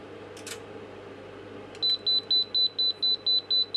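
Datron 4700 calibrator's beeper sounding a steady run of short high beeps, about four a second, starting about two seconds in: its warning as the 500 V high-voltage output is selected. A short click comes first, about half a second in.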